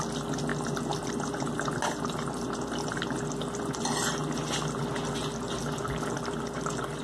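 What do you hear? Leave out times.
Chicken curry simmering in a pot on the stove, a steady bubbling hiss under a low, even hum.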